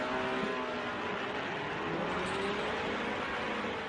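A motor vehicle's engine running steadily, its pitch rising and falling gently, over a continuous rush of noise.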